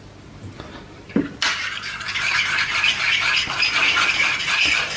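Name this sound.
food preparation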